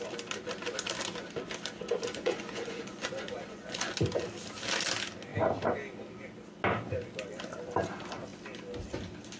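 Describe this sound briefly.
Kitchen handling noises while measuring pancake mix and milk into a glass mixing bowl: scattered clicks and knocks of containers and utensils handled on the counter.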